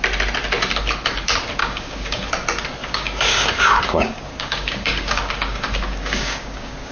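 Typing on a computer keyboard: a run of quick keystroke clicks with short pauses, while code is being edited.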